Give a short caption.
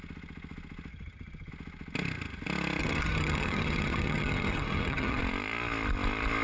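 Dirt bike engine ridden hard over rough trail, heard from the rider's helmet camera: it revs up and drops back again and again.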